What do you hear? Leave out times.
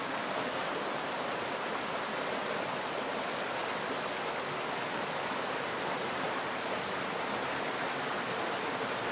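A shallow rocky river rushing over stones and small cascades: a steady hiss of running water.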